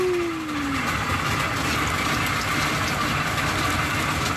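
Boat engine running steadily. A short falling tone sounds in the first second.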